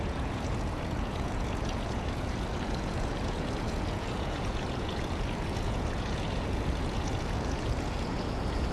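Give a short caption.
Steady low noise of a fatbike being ridden over wet, water-covered beach sand, heard through a handlebar-mounted camera: wind on the microphone and the fat tyres on the wet surface.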